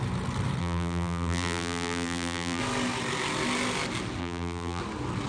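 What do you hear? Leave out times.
Monster truck engines.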